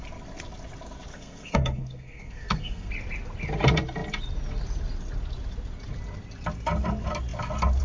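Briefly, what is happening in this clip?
Wet squelching of a marinated whole chicken being handled and pushed onto a metal rotisserie spit, with clicks of the spit's metal forks. Birds chirp now and then.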